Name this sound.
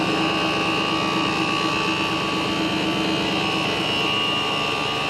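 diesel engine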